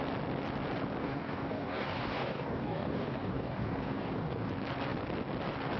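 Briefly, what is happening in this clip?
Radio-controlled model airplane's motor and propeller running steadily at high power, heard from a camera mounted on the plane, with heavy wind rush on the bare microphone gusting now and then.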